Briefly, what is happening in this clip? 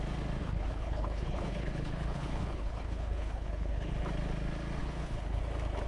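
KTM 390 Adventure's single-cylinder engine running under way on a trail.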